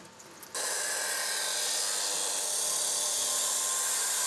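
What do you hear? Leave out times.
Electric power tools working wood, in edited clips: a motor running under load as it cuts through timber, in two long stretches with quieter handling between, and abrupt changes where the clips are joined.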